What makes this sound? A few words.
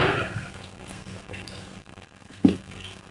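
knock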